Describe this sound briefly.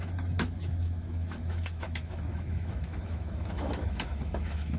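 Steady low hum inside a Boeing 787 cabin parked at the gate, with scattered sharp clicks and knocks.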